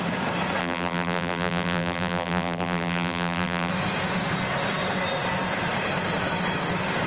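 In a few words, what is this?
freight train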